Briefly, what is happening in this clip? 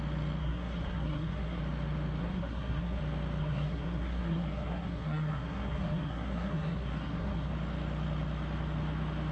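Diesel engines of two John Deere tractors working in tandem through deep mud, a steady drone with a constant low hum that does not change pitch.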